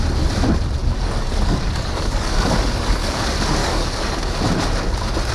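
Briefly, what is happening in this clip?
Heavy rain and wind beating steadily on a vehicle, heard from inside the cabin, with a deep rumble underneath.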